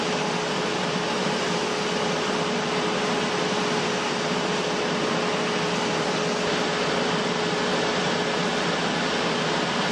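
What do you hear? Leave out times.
Airliner jet engines running steadily: an even rush of noise with a steady hum under it.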